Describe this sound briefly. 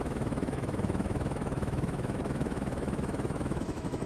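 Helicopter running steadily, given as a Black Hawk: a low rotor sound under a thin, high, steady whine.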